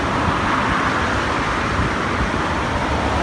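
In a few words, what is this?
river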